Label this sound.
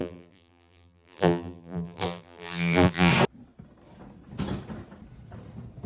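drill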